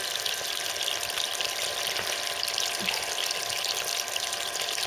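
A small stream of water pouring and splashing over stones: a steady splashing with many small crackles.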